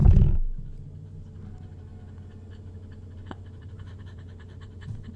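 A woman's short, weird laugh: one loud burst about a quarter second in, followed by quiet with a faint steady hum.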